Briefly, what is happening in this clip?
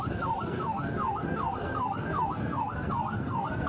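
Emergency siren sounding loud and close during an ambulance escort.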